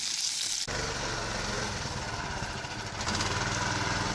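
Food sizzling in a frying pan, cut off abruptly about a second in by a snowmobile engine running steadily, which grows louder about three seconds in.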